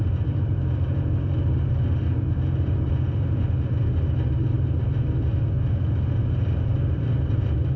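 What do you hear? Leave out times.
Demolition derby car's engine idling steadily, a loud, even low rumble heard from inside the stripped-out cabin.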